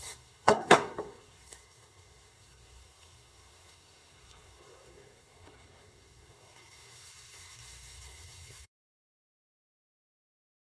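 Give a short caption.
A hand kneading rice-flour dough in a steel bowl.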